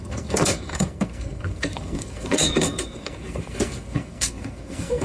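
Several sharp knocks and clicks from a fold-down wall table and its metal support bracket being worked, one about two and a half seconds in with a brief metallic ring.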